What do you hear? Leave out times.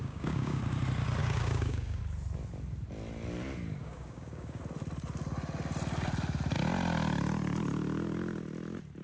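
Dirt bike engine heard from on the bike while riding a dusty forest trail, its pitch rising and falling with the throttle and gear changes.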